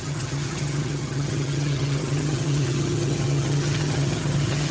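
A motor engine running with a steady low hum, growing louder about three seconds in.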